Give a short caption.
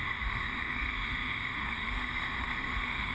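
Stock car's engine heard from inside the cockpit at racing speed, a loud continuous roar with heavy road and wind noise, its pitch climbing and dropping slowly as the car goes around the oval.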